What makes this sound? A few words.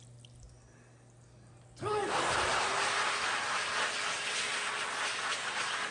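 hand dryer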